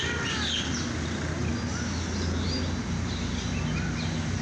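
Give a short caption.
Birds calling.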